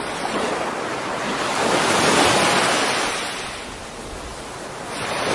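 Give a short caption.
Small waves breaking and washing up over a sandy beach.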